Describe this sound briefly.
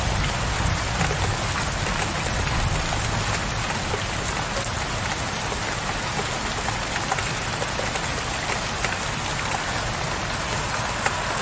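Gentle, light rain falling steadily, a dense even patter of drops.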